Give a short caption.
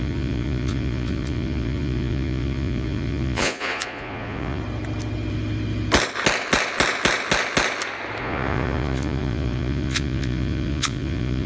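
Scratch-built semi-automatic pistol modeled on a Mauser C96, chambered in .32 ACP, firing.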